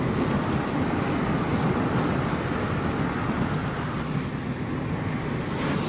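Steady loud rumble of a car driving, heard from inside the cabin: engine, tyre and wind noise, strongest in the low end.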